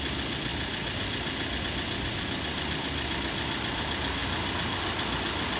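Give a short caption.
Steady low rumble of road traffic, with vehicles idling in the distance.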